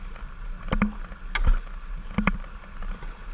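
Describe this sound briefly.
Whitewater kayak running a shallow rapid: rushing, rippling river water with irregular splashes and knocks from paddle strokes and water slapping the hull.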